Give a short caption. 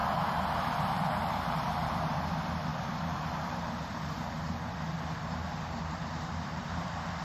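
The twin turboprop engines of a PZL M-28 Skytruck running at high power as it moves along the runway.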